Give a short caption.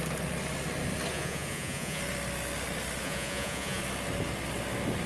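John Deere 1600 Turbo wide-area mower's Yanmar four-cylinder diesel engine running at a steady speed as the mower drives.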